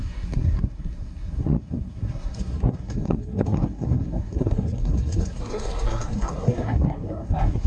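Mountain bike rattling and rumbling down a rough dirt trail, with wind buffeting a helmet-mounted camera. About five and a half seconds in, a wavering high-pitched tone slides up and down over it for about two seconds.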